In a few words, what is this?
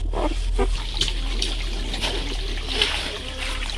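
puppy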